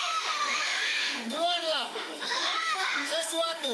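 A group of young children shouting a chant together in unison, loud and without a break.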